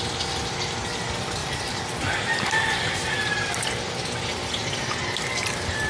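Water splashing and sloshing in a plastic basin as small koi are stirred by hand and tipped out into a pond, over a steady watery hiss.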